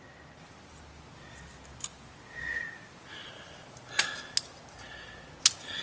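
A multi-tool cutting off the ends of a rope tire plug that stick out of the tread: a few short, sharp snips, the clearest just after four seconds in and near the end.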